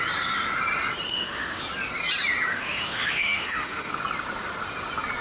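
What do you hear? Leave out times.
East African dawn chorus: many birds calling and singing over one another in chirps, trills and quick sweeping notes, over a steady high-pitched insect trill.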